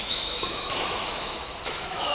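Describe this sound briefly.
A badminton doubles rally: sharp racket hits on the shuttlecock at irregular intervals, mixed with short squeaks of sports shoes on the court surface, ringing in a large hall.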